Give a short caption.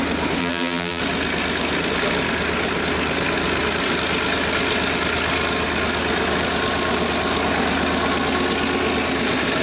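Diesel-electric locomotives working hard with a train: a steady heavy engine drone with wheel-on-rail clatter.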